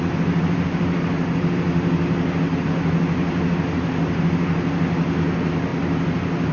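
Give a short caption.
Steady low mechanical hum over a constant hiss.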